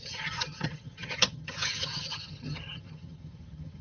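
Stiff cardstock sliding and rustling over the plastic base of a paper trimmer as it is moved into position, with a couple of light clicks about a second in. Fainter toward the end.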